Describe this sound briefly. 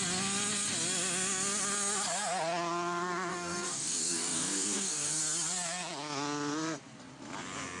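Evo-class twinshock motocross bikes racing, several engines at once, revving up in rising runs that drop back at each gear change as bikes pass and pull away.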